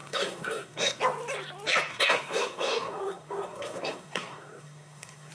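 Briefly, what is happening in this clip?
Two small puppies play-fighting, giving high wavering yips and whines with the odd bark, over many small clicks and scrabbles as they tumble in a plastic basket.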